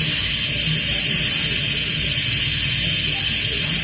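Instant Pot electric pressure cooker venting the last of its steam through the open release valve, a soft, steady whisper of a hiss. The pressure is nearly down, but the float valve has not yet dropped to unlock the lid.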